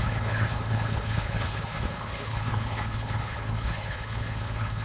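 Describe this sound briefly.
Tractor engine running steadily as it pulls a cotton-stalk pulling machine.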